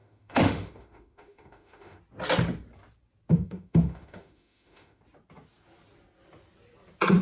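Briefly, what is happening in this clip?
Wooden cabinet door being fitted to a wall cabinet's hinges: an irregular series of knocks and clicks with handling noise between them, and a few sharp thunks as the door meets the cabinet.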